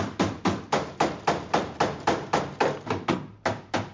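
Hammer blows on a chisel, cutting the rusted sheet-steel floor pan of a Citroën 2CV away where it joins the body. The strikes are steady and sharp, about four a second, with a brief pause a little past three seconds in.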